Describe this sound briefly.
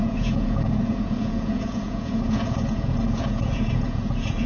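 Peregrine falcon chick giving a rapid series of short, high cheeps, over a steady low hum on the nest-box microphone.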